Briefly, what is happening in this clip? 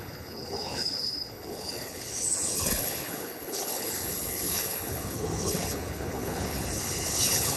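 CSX double-stack intermodal freight train cars rolling past close by: steady wheel-on-rail noise with clacking of the wheels.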